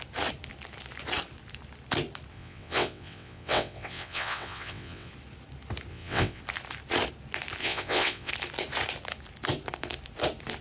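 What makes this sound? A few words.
slime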